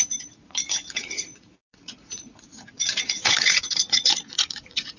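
Metal fashion earrings clinking and rattling as they are handled, a scatter of light clinks with a busier run about two and a half to four and a half seconds in.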